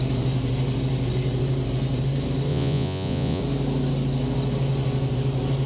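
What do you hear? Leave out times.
Zero-turn riding mower's engine running steadily under load while mowing, a constant low drone with no change in speed.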